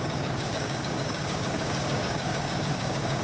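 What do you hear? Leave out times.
Steam donkey engine running steadily as it winches in its cable to yard a choked log.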